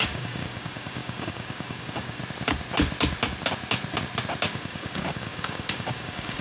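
Light taps of a small ink-bottle cap dabbing Daler-Rowney FW pearlescent acrylic ink onto watercolour paper on a table. There are a few taps at the start, a quicker run of about nine in the middle, then one or two more.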